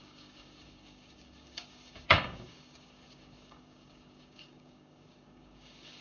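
A single sharp knock about two seconds in, with a lighter click just before it, against a faint steady hum.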